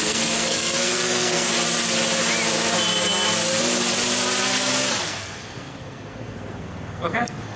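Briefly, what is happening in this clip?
Quadcopter's four electric motors and propellers buzzing in a hover, several steady tones wavering slightly with the throttle.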